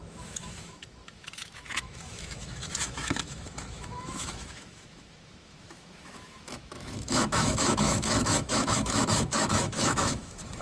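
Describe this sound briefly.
Sandpaper rubbed back and forth by hand around the sawn end of a car air-conditioning hard line, deburring it so a compression fitting will seal.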